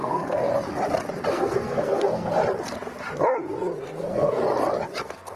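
Husky-type dogs vocalizing at each other: long, almost unbroken howl-like grumbling that wavers up and down in pitch.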